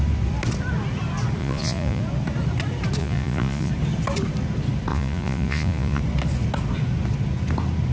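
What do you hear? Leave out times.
Tennis rally on a hard court.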